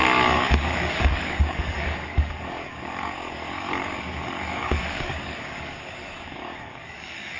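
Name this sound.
dirt bike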